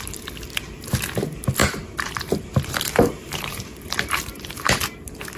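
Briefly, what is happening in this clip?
Metal fork mashing and stirring a thick mixture of shrimp, mayonnaise and cream cheese in a bowl: wet squishing with irregular sharp clicks where the fork knocks and scrapes the bowl.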